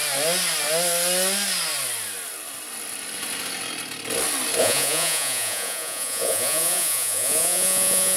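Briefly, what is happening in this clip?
Two-stroke chainsaw running and being revved up and down over and over, its pitch rising and falling as it cuts walnut wood; in a few stretches a rougher cutting noise covers the engine note.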